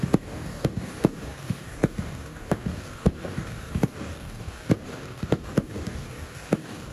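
Firework display: a rapid, irregular string of sharp bangs, about two or three a second, as shells burst overhead.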